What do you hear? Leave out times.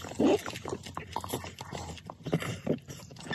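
Whelping XL Bully and her newborn puppies: short whines and grunts over rustling in the blankets.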